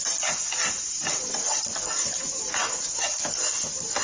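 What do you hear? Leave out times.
Boiled horse gram frying in oil in a nonstick pan, sizzling steadily, while a slotted metal spatula scrapes and stirs through it in repeated strokes.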